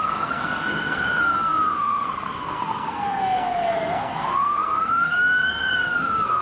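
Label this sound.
siren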